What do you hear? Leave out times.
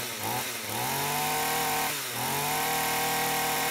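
A 24 cc Echo two-stroke brush cutter is pull-started: two short pulls of the cord.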